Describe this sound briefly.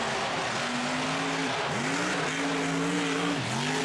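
Mega mud truck's engine revving hard, its pitch swinging up and down several times over a loud rushing noise.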